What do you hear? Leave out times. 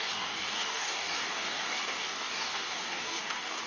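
Small steam tank locomotive Tubize 2069 slowly moving a train of passenger coaches past, with a steady hiss of steam and the wheels clicking over rail joints.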